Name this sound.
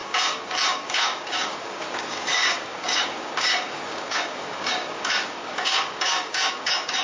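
chipping hammer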